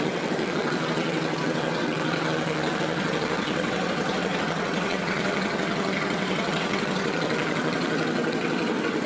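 2007 Harley-Davidson Night Rod Special's liquid-cooled Revolution V-twin idling steadily.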